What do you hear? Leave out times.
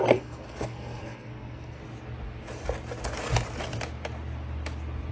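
Cardboard box and packing being handled: a box lid opened, with paper and card rustling and crinkling, broken by a few sharp taps and clicks.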